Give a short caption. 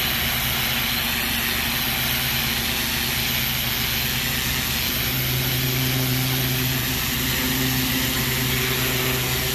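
Pressure washer running steadily, its motor humming under the hiss of the water jet spraying the brick.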